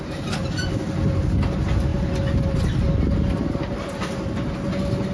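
Miniature zoo train running, heard from on board: a steady low rumble with a faint steady hum above it.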